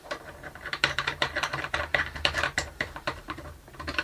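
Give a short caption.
Small clicks and taps of 3D-printed plastic parts being handled and fitted together against a hard countertop, coming in irregular clusters.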